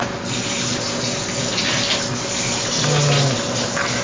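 Steady hiss of running water, starting about half a second in and easing off in the second half, after a couple of sharp clicks at the start.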